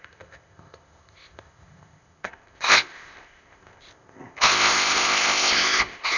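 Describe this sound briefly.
DeWalt cordless impact wrench hammering brake caliper bolts loose.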